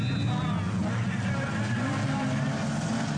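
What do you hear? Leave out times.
Several old stock cars' engines revving hard together on a dirt track, pitch rising and falling as they accelerate and collide, loud and continuous.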